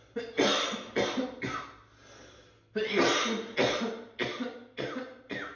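A person coughing hard in two fits: about four coughs, a short pause, then a longer run of about six coughs.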